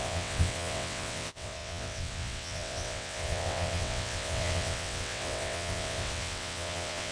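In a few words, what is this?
duck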